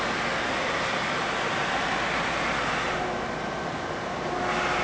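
Okuma & Howa Millac 5VA CNC vertical machining center running through its warm-up program: a steady mechanical running noise. A whine drops away for most of this stretch and comes back near the end.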